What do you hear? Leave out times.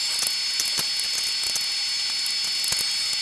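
Room audio sped up about twenty times, heard as a steady high hiss with a thin whine and a dense scatter of tiny clicks from hands working at the table.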